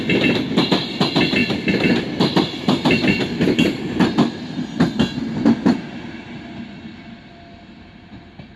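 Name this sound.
train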